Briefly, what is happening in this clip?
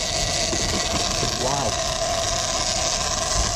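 A sportfishing boat's engines running steadily under way while trolling, with the rush of wind and wake water on the microphone.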